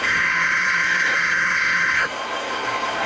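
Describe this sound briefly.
NOAA Weather Radio alert coming over the air.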